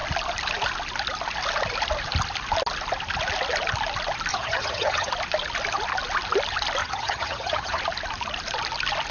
Sound effects > Natural elements and explosions
Water babbling in a small creek
brook, nature, river, creek, water, stream